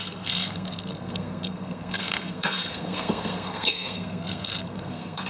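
Spoon scraping the last muffin batter out of a pot and clinking against it, with irregular scrapes and a couple of sharp clinks around the middle.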